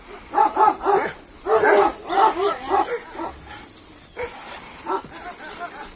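Kangal shepherd dogs barking and yelping in quick runs of short, high calls, thickest from about a half to two and a half seconds in, with a couple more a little past the middle.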